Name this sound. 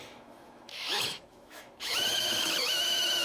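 drill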